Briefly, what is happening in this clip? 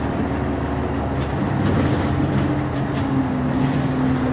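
Inside a moving city bus: a steady engine hum and road noise, with tones that shift in pitch a few times as the bus changes speed.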